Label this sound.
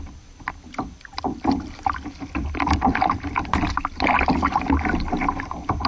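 water splashing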